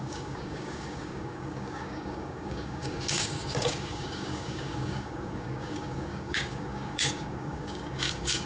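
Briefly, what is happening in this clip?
Crafting sounds as paper and a tape runner are handled on a notebook page.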